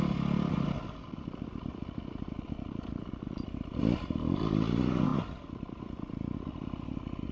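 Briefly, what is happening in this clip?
Yamaha WR250R's single-cylinder engine while riding: steady running.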